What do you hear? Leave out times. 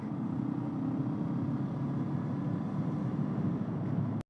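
Motorcycle engine running under way at town speed, its pitch stepping up and down with the throttle, over a steady rush of riding wind.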